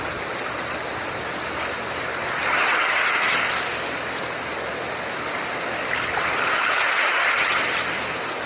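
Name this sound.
ocean waves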